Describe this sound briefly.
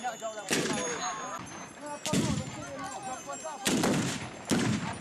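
Celebratory gunfire from long guns.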